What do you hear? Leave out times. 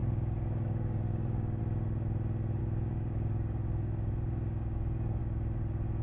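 Triumph Bonneville Bobber's 1200 cc parallel-twin engine running steadily while the motorcycle cruises, its pitch holding nearly even.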